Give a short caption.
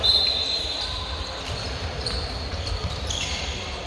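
Handball game in a sports hall: athletic shoes squeaking in short high chirps on the wooden court, with the ball bouncing and thudding, over a low steady rumble.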